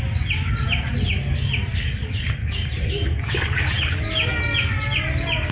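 A bird calling over and over in short, evenly repeated chirps, about two to three a second, over a steady low rumble.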